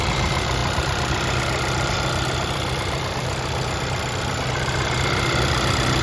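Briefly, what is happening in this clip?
2010 VW GTI Mk6's 2.0-litre turbocharged four-cylinder (CCTA) engine idling steadily.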